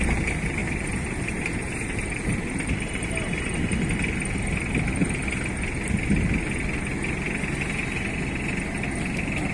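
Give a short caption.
A motor vehicle's engine running nearby.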